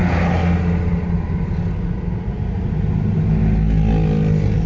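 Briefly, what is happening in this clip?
Slow-moving road traffic heard from inside a car: a steady low engine hum.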